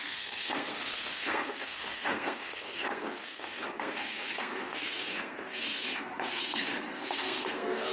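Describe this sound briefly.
Armored train rolling past.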